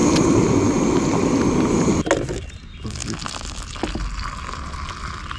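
Water at a hard rolling boil in a pot over a backpacking gas canister stove, a loud, dense bubbling. About two seconds in it cuts off, and a quieter trickle follows as the hot water is poured from the pot into a plastic mug.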